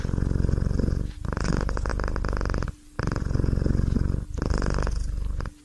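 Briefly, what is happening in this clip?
A domestic cat purring, in long breath-by-breath phrases with short pauses between them.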